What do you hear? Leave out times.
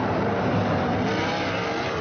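Several non-wing sprint cars racing on a dirt oval. Their loud engines rise and fall in pitch, overlapping, as the pack circles the track.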